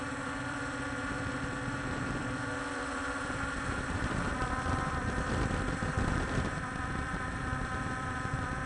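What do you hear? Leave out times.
Multirotor drone's electric motors and propellers buzzing steadily, heard from the drone itself.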